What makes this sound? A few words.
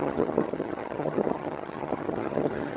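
bicycle tyres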